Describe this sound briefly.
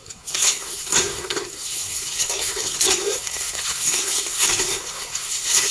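Cast-iron hand pump being worked.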